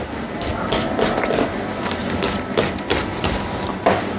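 Wire balloon whisk beating a thick paste in a stainless steel bowl: uneven metallic clicks of the wires against the bowl, two or three a second, with one louder knock about four seconds in.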